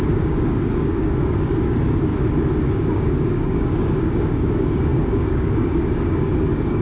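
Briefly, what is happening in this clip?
Airbus A220 cabin noise in flight: an even, unbroken low rumble of airflow and its Pratt & Whitney PW1500G geared turbofan engines, with a faint steady whine above it.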